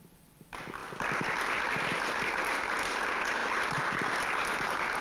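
Audience applauding, starting about half a second in after a brief hush and going on steadily.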